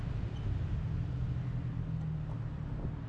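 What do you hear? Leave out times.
Jeep engine idling with a steady low hum.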